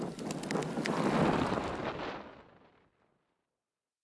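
A rushing burst of wind noise on the microphone, with scattered clicks, swelling and then fading out about three seconds in.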